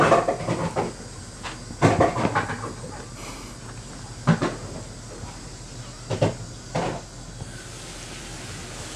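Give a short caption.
Irregular short rustling and scuffling sounds as Maine Coon kittens and an adult cat play-wrestle on a cushion, over a steady low hiss.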